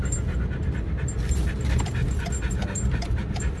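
A dog panting hard in a steady run of quick breaths inside a moving car's cabin, over the car's low road and engine rumble.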